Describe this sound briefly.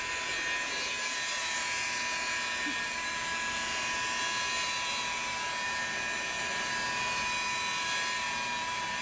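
A power tool running steadily throughout, a dense whirring noise with a constant high whine over it.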